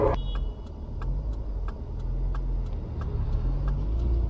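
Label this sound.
car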